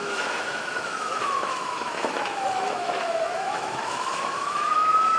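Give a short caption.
Emergency vehicle siren in a slow wail over steady background noise.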